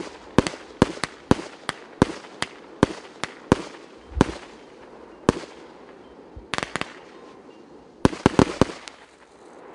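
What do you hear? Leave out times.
A 300-shot, 1.2-inch consumer firework cake (Piroff 'Warriors of the Sun') firing shot after shot.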